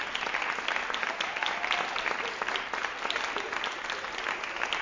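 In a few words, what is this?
audience applause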